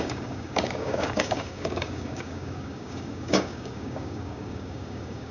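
Scattered light clicks and taps of a MacBook Pro's aluminium top case being handled and worked loose, about half a dozen small knocks, the loudest near the end of them.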